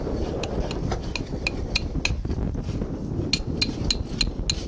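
Hammer tapping a metal tool against a sailboat's saildrive leg: sharp, ringing metallic taps, about three a second, in two runs with a short pause around the middle.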